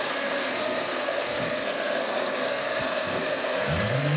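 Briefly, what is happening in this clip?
Power sander with a dust-extraction vacuum hose, sanding a wall patch: a steady rushing noise throughout.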